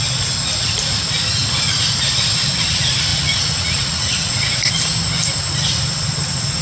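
Outdoor ambience: a steady high insect drone over a low steady rumble, with a few faint clicks about four and a half seconds in.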